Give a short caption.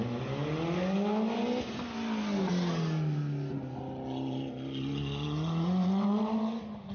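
Historic rally car's engine revving hard, its pitch rising and falling again and again.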